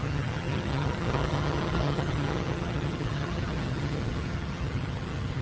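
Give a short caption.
Motor vehicle engines running with a steady low rumble, like road traffic.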